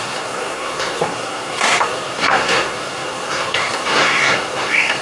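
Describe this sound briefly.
Silicone spatula folding sponge-cake batter in a glass mixing bowl: a run of soft scrapes and knocks against the glass.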